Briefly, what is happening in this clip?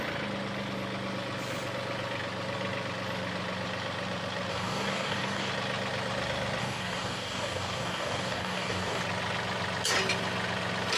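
John Deere 2038R compact tractor's three-cylinder diesel running steadily at low revs while the front loader and pallet forks handle a steel landscape rake.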